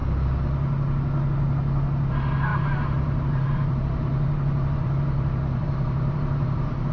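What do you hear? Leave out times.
Kenworth W990 log truck's diesel engine running at a steady pull on a dirt haul road: a constant low drone that holds an even pitch and level.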